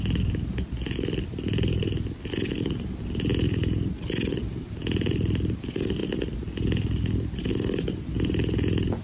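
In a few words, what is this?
cat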